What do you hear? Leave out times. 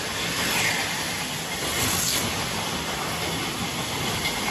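Carrera slot cars running on the track: a steady whir from their small electric motors and pickups on the rails.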